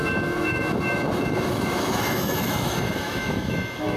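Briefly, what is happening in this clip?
Capitol Corridor passenger train of bilevel cars rolling past and pulling away, with steady wheel and rail rumble and clatter.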